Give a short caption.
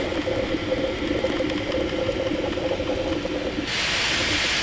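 Bambu Lab A1 3D printer running during a print, played back sped up.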